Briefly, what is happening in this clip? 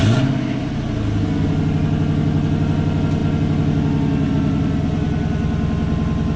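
1998 Lexus GS400's 4.0-litre V8 on a cold start.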